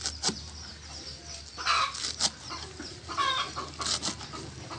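Chickens clucking repeatedly, with a few sharp knocks of a cleaver chopping leaves on a wooden chopping block.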